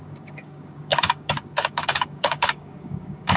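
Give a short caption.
Typing on a computer keyboard.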